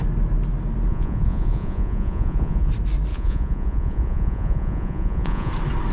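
Cabin sound of a Mazda CX-3 driving school car under way: a steady engine and tyre rumble. There is a single sharp click about three-quarters of the way through, after which the road noise turns hissier.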